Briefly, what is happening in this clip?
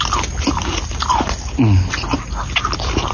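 Eating sounds of fried chicken drumsticks being bitten and chewed: wet chewing and smacking with scattered short clicks, and a few brief falling vocal sounds.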